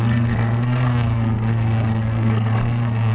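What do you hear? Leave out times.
Snowmobile engine running steadily, its pitch sagging and recovering several times as the throttle is eased and opened again.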